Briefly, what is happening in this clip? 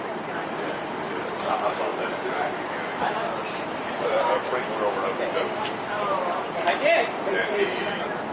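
Steady, high-pitched chorus of insects, unbroken throughout, with faint voices of people talking in the background.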